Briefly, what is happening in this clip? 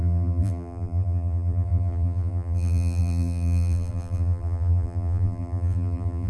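Bus engine and running gear heard from inside the passenger cabin.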